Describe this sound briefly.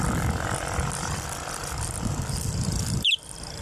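Small motorcycle engine running close by with a steady low hum.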